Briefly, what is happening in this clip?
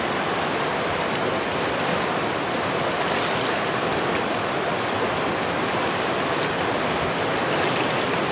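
Fast-flowing river rapids rushing steadily, an even wash of white-water noise.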